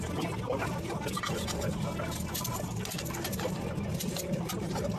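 Scattered light clicks and clinks of hand tools, clamps and steel parts being handled on a concrete floor, irregular with a few sharper ones, over a low steady hum.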